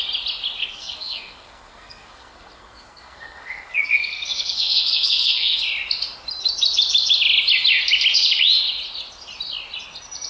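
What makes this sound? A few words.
bird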